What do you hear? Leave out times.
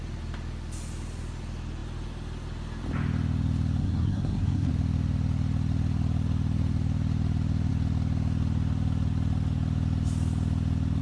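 Porsche 991.2 Turbo S's twin-turbo 3.8-litre flat-six idling through an Armytrix valvetronic exhaust.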